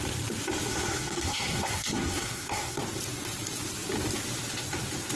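Food frying in a little oil in a cooking pot, sizzling steadily, while a utensil stirs it and scrapes or taps against the pot about once a second.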